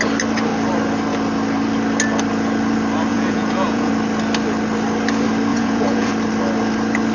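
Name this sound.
engine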